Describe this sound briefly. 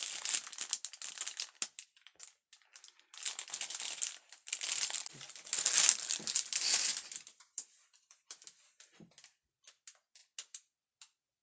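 Plastic bags of Lego pieces crinkling as they are handled, with the loose bricks inside clicking and rattling.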